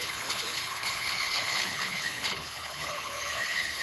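Ridgid 18V cordless portable bandsaw cutting through a metal bar: the motor running and the blade grinding harshly through the metal, with a sharp clack about two seconds in.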